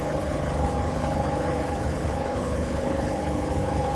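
Steady drone of block-ice plant machinery running, a low hum with a few held pitched tones and no change in speed.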